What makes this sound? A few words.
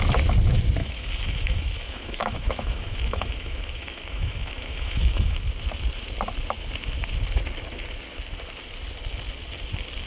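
mountain bike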